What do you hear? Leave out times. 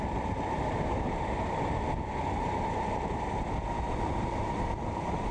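Go-kart engine running at high revs, its pitch dipping and rising gently several times.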